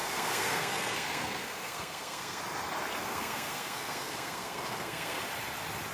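Small ocean waves breaking and washing onto the beach, a steady surf noise that swells slightly about half a second in, with wind buffeting the microphone.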